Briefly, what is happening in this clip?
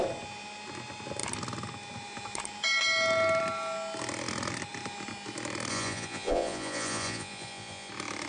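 Electric hand mixer running, a steady motor whine with the beaters tapping and scraping against a metal bowl as they beat cake batter.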